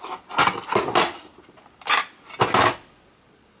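White plastic watercolour travel palettes handled in the hands, their hard cases clacking together and clicking as one is opened: about five sharp clicks over the first three seconds, then quiet.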